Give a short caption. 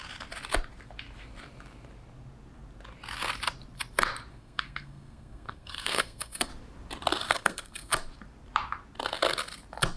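Hook knife (spoon knife) slicing shavings out of the bowl of a wooden spoon.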